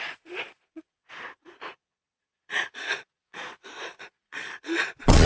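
A man breathing in short, quick gasps, about a dozen separate puffs of breath. Near the end, a very loud, rumbling burst of noise drowns everything out.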